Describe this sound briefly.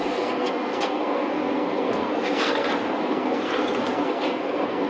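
TIG arc from an Eastwood TIG 200 welder brazing a steel patch onto a brass radiator tank with silicon bronze filler rod.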